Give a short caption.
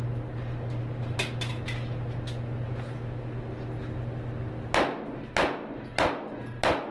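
Handgun shots echoing in an enclosed indoor range.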